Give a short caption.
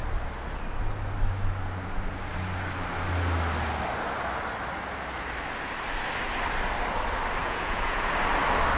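Road traffic: a steady wash of car noise that swells and fades as vehicles pass.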